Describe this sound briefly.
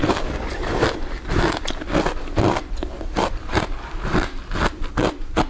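Crunching and chewing of shaved ice soaked in passion fruit pulp.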